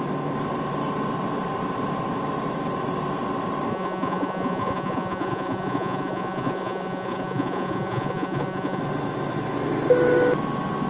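Steady cockpit noise of an aircraft in flight: an even rush of airflow and engine hum with a faint steady whine. A short beep sounds near the end.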